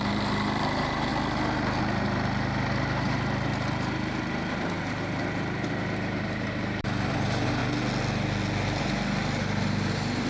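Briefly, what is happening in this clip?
Walk-behind string trimmer's small gasoline engine running steadily under way.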